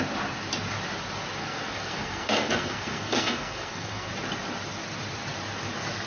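Liver masala sizzling gently in an open pot after steaming. Sharp metal clinks come as the steel plate lid is lifted off with pot tongs and set down, the two loudest about two and three seconds in.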